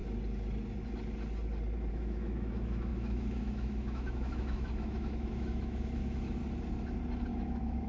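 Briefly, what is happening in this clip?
Two-cylinder van's engine running and tyre noise heard from inside the cabin while driving on a paved road.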